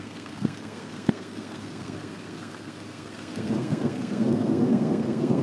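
Thunderstorm: steady rain hiss with a couple of sharp drip ticks, then a low rumble of thunder swells in about two-thirds of the way through and grows louder.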